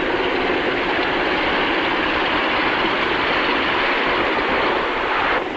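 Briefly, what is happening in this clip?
Loud, steady engine and drivetrain noise of an off-road vehicle, with no clear pitch or rhythm.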